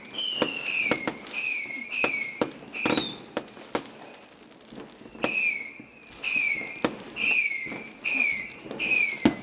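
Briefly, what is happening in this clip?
Fireworks going off in quick succession: sharp bangs and crackling pops.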